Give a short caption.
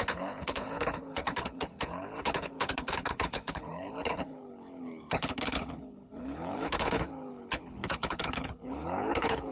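Audi RS7 revved while stationary: the engine pitch climbs and falls again several times, and between the revs come rapid clusters of sharp exhaust pops and crackles.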